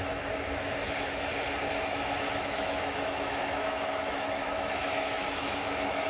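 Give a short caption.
Jet airliner engines running steadily: an even rushing noise with a steady whine held through it.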